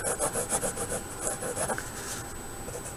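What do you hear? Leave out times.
Graphite pencil scratching on paper in quick, repeated back-and-forth strokes as drawn lines are thickened.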